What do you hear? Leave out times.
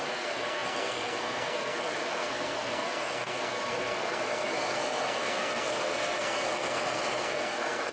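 Handheld hair dryer blowing steadily onto a freshly painted MDF plaque to dry the paint.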